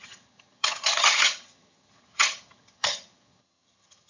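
Clicks and clatter from handling a Sony portable cassette player: a burst of rattling clicks about a second in, then two single sharp snaps as its cassette door is shut.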